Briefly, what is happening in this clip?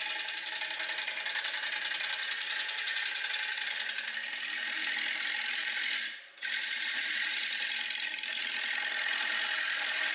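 Turning gouge cutting a spinning wooden waste block on a Record Power wood lathe.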